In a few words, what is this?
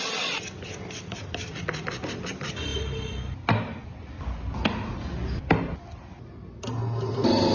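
chainsaw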